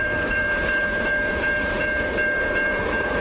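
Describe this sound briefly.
Diesel freight locomotive's air horn holding one long, steady chord of several notes, over the low rumble of the train rolling away.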